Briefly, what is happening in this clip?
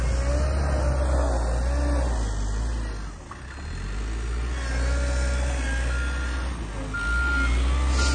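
Caterpillar 906M compact wheel loader's diesel engine running steadily, its level rising and falling as it moves snow with its plow.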